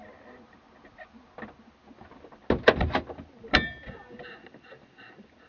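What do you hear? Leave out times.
Handling noise inside a parked light aircraft's cabin with the engine off.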